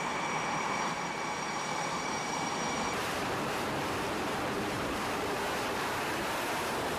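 Boeing F/A-18 Super Hornet jet engines (General Electric F414 turbofans). For about the first three seconds they run with a steady high whine. Then the sound switches to a loud, full hiss of engines at afterburner thrust, as for a catapult launch off a carrier deck.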